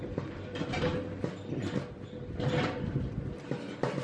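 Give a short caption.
A steady mechanical hum, with a string of short rustling and scuffing noises over it.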